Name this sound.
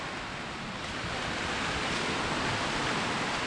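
surf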